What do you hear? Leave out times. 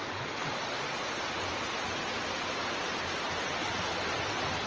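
Floodwater pouring down a flight of stairs into an underground passage: the steady rushing of a torrent.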